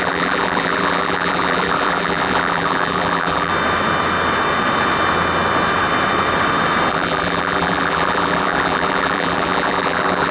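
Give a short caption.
Electric motor and propeller of a Phoenix 1600 RC glider running under power, a steady whine that wavers slightly in pitch, over the rush of air past the wing-mounted camera.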